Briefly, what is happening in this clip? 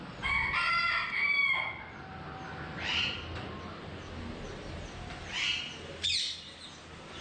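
Caged birds calling in a bird room.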